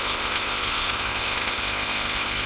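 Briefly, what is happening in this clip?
Off-road go-kart's small engine running steadily under load at speed, driving through a belt-type torque converter. Gusts of wind buffet the helmet microphone now and then as a low rumble.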